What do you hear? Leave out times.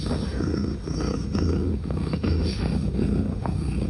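Mother cat purring steadily.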